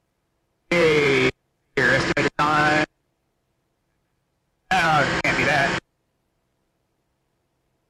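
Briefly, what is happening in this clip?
Speech only: a few short spoken phrases with dead silence between them, and no engine or wind noise heard.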